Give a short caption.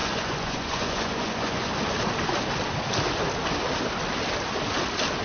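Steady rush of water running through stone-lined channels and pouring from pipe spouts.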